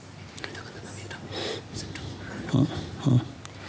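Low murmured and whispered talk between people close together, with two short spoken syllables near the end.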